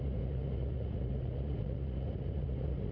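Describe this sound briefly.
Helicopter engine and main rotor running steadily in flight, a loud, even drone heard from inside the cabin.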